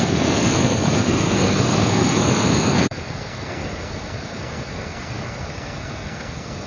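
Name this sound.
rushing water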